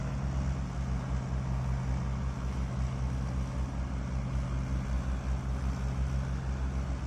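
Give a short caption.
Diesel farm tractor engines running steadily under heavy load, a low even chugging as the hitched tractors strain to pull an overloaded sugarcane trolley.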